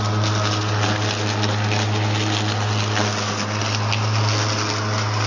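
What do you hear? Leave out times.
Greenworks Pro 60 V brushless cordless lawn mower running steadily in turbo mode, a loud even hum, as it vacuums up and bags semi-wet leaves.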